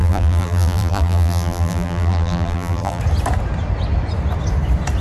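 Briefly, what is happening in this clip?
Plastic hand broom brushing and tapping on dry dirt, heard as scattered short scratchy ticks over a steady low rumble, with faint animal calls in the background.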